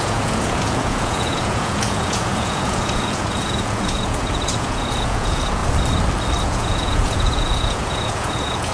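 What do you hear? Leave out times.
Steady rain falling.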